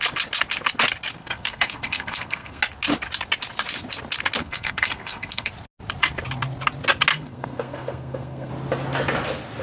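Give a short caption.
Ratcheting combination wrench clicking quickly in runs as it tightens a bolt.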